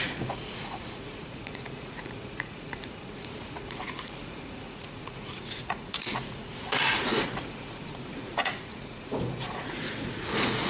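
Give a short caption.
Hands working kinetic sand with plastic castle moulds and a plastic knife: scattered soft clicks and taps of plastic.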